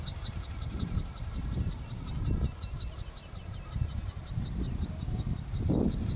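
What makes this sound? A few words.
wind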